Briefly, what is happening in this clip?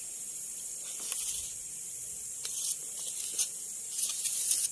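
Steady high-pitched drone of insects.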